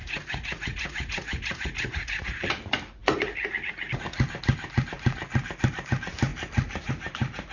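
Nepfaivy USB-rechargeable plush flopping-fish cat toy running, its motor flapping the tail with a rhythmic clicking whir of about five beats a second. The rhythm breaks off briefly about three seconds in, then carries on.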